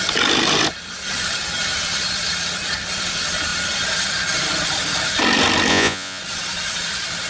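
Cordless drill running into wood in two short bursts, about five seconds apart, each lasting just over half a second.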